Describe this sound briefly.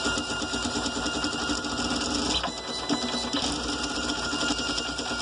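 GARCAD 3D printer's motors driving the print head at 400 mm/s with 16 m/s² acceleration: a fast, constantly shifting mechanical buzz and whine as the head darts back and forth.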